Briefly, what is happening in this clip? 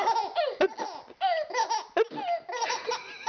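A 14-week-old baby laughing in a long run of short belly-laugh bursts, each gliding up and down in pitch, with brief pauses between.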